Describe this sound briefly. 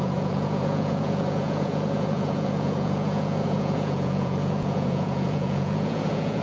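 JCB 3DX backhoe loader's diesel engine running steadily.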